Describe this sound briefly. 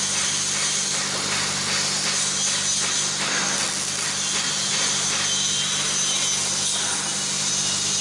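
Robotic MIG welder at work: the arc crackles and hisses over a steady low hum, with a few sharp clicks along the way.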